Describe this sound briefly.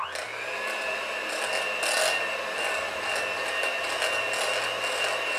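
Electric hand mixer running on low speed, its beaters whisking cream cheese in a glass bowl.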